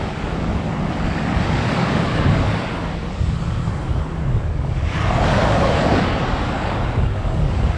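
Small sea waves breaking and washing up onto a sandy beach, with one louder crash about halfway through. Wind buffets the microphone with a steady low rumble underneath.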